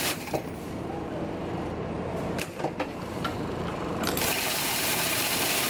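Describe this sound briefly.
Cummins coin-counting machine counting a batch of loose change: coins clattering and rattling through the mechanism.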